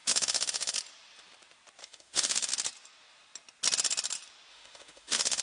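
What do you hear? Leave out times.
Pneumatic impact wrench fitted with a torque stick, hammering wheel lug nuts down to torque specification.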